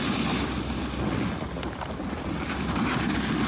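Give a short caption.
Skis or a board sliding downhill on packed snow.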